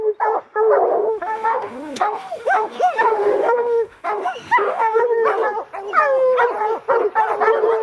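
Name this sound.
dogs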